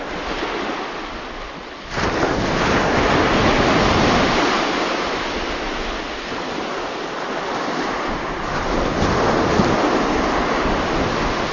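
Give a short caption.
Ocean surf: waves washing in and drawing back.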